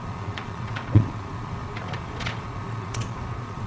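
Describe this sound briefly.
Scattered small clicks and light knocks of multimeter test leads and probes being handled on a workbench.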